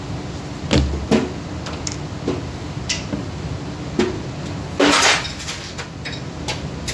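Sharp metallic clicks and knocks from handling an orange steel carrying case for a PPR pipe welding machine, with a louder clatter of sheet metal about five seconds in as the case's lid is opened.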